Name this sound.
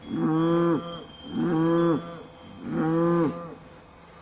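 cow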